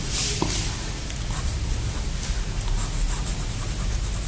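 Pen writing on notebook paper: faint, irregular strokes of the pen tip on the page, over a low steady hum.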